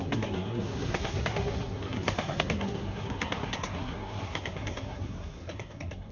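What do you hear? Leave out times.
Elevated train running along a steel viaduct.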